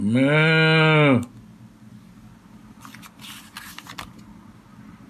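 A person's voice imitating a cow's moo: one long 'Moooo' of a bit over a second, rising slightly in pitch and then falling. A few seconds later come faint rustles of a book page being turned.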